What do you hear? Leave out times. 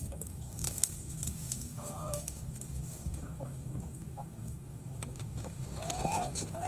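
Baby macaque calling: short, high coos that rise and fall, repeated several times at irregular gaps.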